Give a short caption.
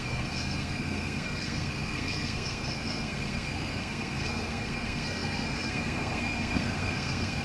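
Steady low outdoor rumble under a faint constant high whine, with small clusters of short high chirps now and then.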